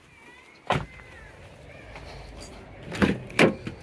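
A car door shuts with a single thud about a second in. Two clunks near the end, as the 2009 Nissan Cube's rear door latch is released and the door is swung open.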